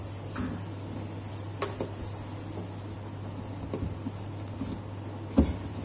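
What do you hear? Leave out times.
A terry towel wiping a stainless steel gas stovetop, with a handful of short knocks against the metal.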